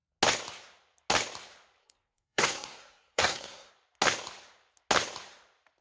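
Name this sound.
gunshot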